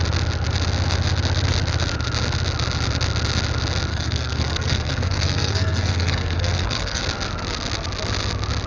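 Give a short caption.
Motorcycle riding along a loose gravel track: a steady low engine drone with a thin wavering whine above it, over constant road and wind noise and many small clicks and rattles from the rough surface.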